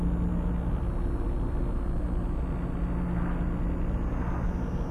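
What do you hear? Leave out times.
Car driving along a highway: a steady low rumble of road and engine noise.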